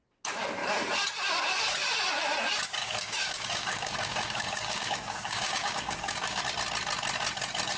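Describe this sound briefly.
A 1978 Ford F-150's 351 V8 fires up suddenly under the hood, running on fuel poured into the carburetor bowl, with the fuel pump not yet connected. It runs rough and is not firing on all eight cylinders.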